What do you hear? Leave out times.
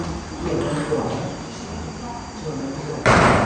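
Table tennis rally.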